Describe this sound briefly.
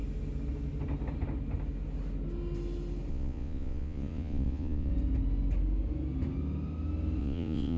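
Cabin of a MAZ-203 compressed-natural-gas city bus under way: a steady low rumble of engine and road, with the engine note rising and falling as the bus gathers speed.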